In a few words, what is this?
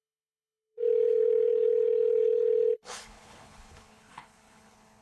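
mobile phone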